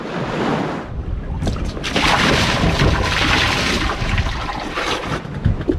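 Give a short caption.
Wind and sea rushing past a sailing yacht under way.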